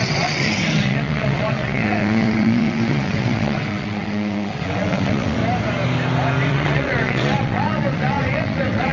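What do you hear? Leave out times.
Several race cars' engines running together, revving up and down in pitch as the cars circle the track and pass by. Voices are heard over them.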